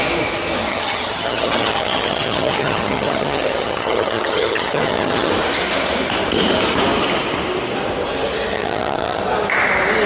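Table tennis ball clicking sharply off the bats and table in a rally, a few clicks about halfway through and again near the end, over a steady babble of voices in a large sports hall.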